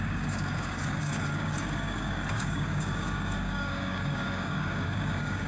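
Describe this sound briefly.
Green compact utility tractor running steadily while towing a rotary cutter through dry pasture grass: a constant low engine drone.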